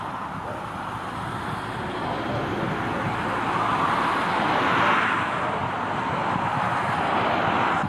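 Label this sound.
traffic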